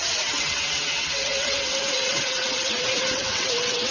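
Angle grinder with a cut-off wheel cutting through steel plate. The motor whines steadily over a hiss, its pitch wavering a little as the wheel bites into the metal.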